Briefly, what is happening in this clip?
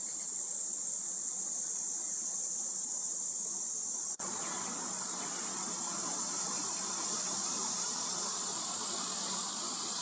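Steady, high-pitched drone of summer insects, unbroken throughout.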